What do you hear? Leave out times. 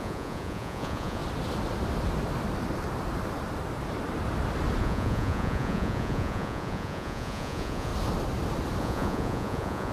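Storm waves on Lake Michigan breaking and washing ashore in a gale: a steady rushing surf that swells and eases in slow surges, with wind rumbling across the microphone.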